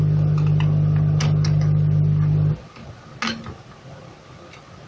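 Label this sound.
phone frame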